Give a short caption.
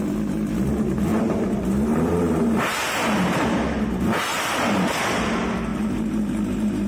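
Kawasaki Ninja H2's supercharged inline-four running through a freshly fitted Vandemon full-system exhaust.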